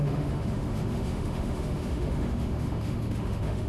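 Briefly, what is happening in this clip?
Stock car's V8 engine running slowly and steadily with a constant low drone, loud inside the cockpit as the car rolls at low speed on pit road.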